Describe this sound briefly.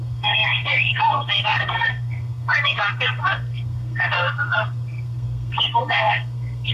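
A person talking steadily over a telephone line, the voice thin and narrow-sounding, with a steady low hum underneath.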